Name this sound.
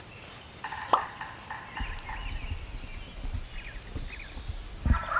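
wild turkey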